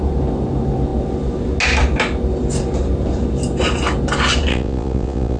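Near-quiet room tone with one sharp click about one and a half seconds in, followed by a few fainter clicks and rustles, from a hand setting green olives on a ceramic plate of hummus.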